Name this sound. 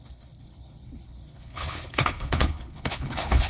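cartridge cases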